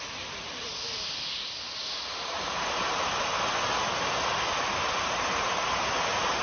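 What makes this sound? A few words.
waterfall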